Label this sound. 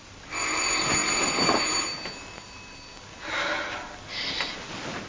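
doorbell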